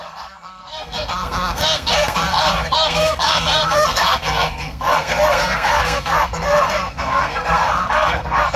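Domestic geese honking excitedly in an attack, many short calls overlapping in quick succession, starting about half a second in.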